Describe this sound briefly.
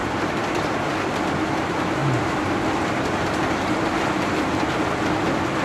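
Steady rain falling in a garden, an even hiss, with a low steady hum beneath it.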